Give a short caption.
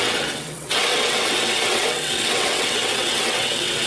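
Wood lathe turning a wooden blank while a hand-held turning tool cuts into the spinning wood, a loud rasping scrape over the lathe motor's steady hum.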